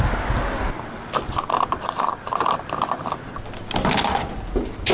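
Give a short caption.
A run of sharp mechanical clicks.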